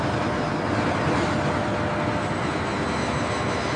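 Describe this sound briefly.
Steady heavy-machinery rumble and hiss with a faint hum, as an overhead gantry crane hoists a tank hull on chains.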